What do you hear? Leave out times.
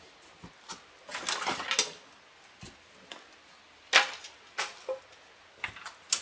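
Footsteps scrambling up a boulder slope littered with dry leaves and sticks: irregular crunching steps and sharp knocks of boots on stone.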